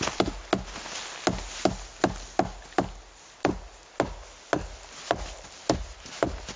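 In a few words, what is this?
knocking on wood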